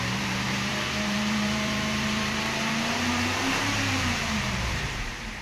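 2009 Cadillac DTS's 4.6-litre Northstar V8 revved with the car standing still: engine speed climbs steadily from about 2,000 to about 4,000 rpm over four seconds, then drops back quickly to a fast idle.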